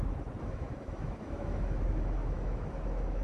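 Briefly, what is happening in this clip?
Wind buffeting the microphone on a high open rooftop.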